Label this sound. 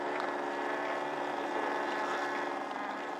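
model airplane engine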